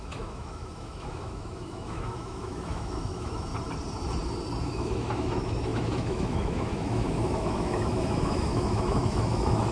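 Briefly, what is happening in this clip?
A train running past on the tracks.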